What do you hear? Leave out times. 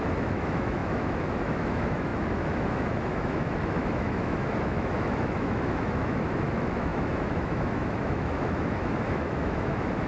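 Water pouring over a dam spillway and churning below it: a loud, unbroken rush of white water.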